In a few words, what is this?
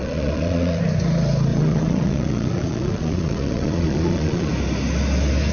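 vehicle engine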